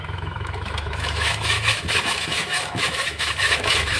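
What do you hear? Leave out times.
Hands kneading and churning wet wall putty in a plastic bucket.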